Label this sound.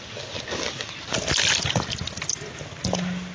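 water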